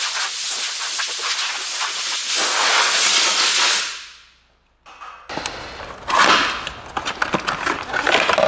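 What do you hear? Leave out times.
Compressed-air blow gun blowing water off a wet car's bodywork.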